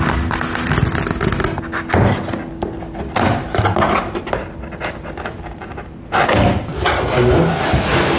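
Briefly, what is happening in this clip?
Cardboard packaging of a flat-pack bookshelf being torn open and handled.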